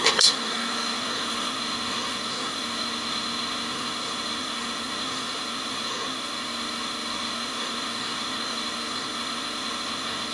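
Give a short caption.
Steady electrical hum made of several fixed tones.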